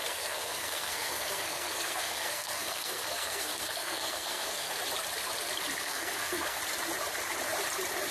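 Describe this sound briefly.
River water running steadily over stones, a continuous even rushing.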